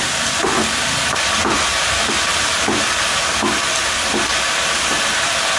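Chef's knife slicing a zucchini into thin slices on a wooden cutting board, the blade knocking on the board about every two-thirds of a second. Under it, the steady sizzle of vegetables frying in a pot.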